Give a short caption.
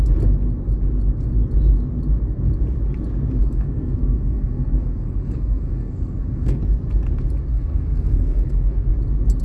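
Steady low rumble of a car's engine and tyres on the road, heard from inside the cabin while driving through town.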